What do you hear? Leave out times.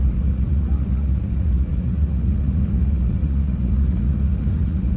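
Cabin noise inside an Airbus A380 climbing after takeoff: the steady deep rumble of the engines at climb power and the airflow over the fuselage, with a faint thin high tone.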